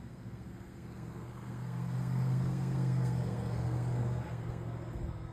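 A pickup truck driving past close by: its engine noise swells to a peak about two and a half seconds in, then fades away.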